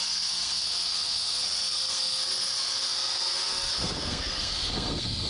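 Small Kaptur GPS II quadcopter hovering close by, its motors and propellers giving a steady high-pitched whine. About three and a half seconds in, as it comes overhead, a loud gusty rumble of air buffeting the microphone joins the whine.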